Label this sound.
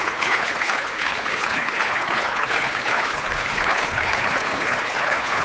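audience applause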